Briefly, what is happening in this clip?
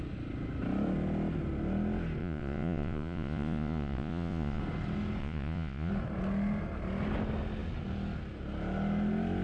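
CFMOTO ATV engine running under a rider's throttle through deep snow, its pitch rising and falling as the throttle is opened and eased.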